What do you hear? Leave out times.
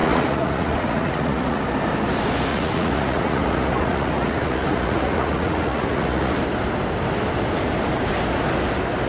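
New York City subway trains running on elevated steel track: a loud, steady rumble of wheels on rail.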